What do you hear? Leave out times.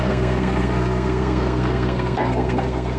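Kubota KX36 mini excavator's diesel engine running steadily while the hydraulic arm, bucket and slew are worked.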